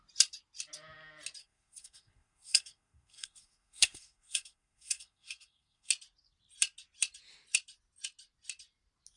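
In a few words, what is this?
sheep shears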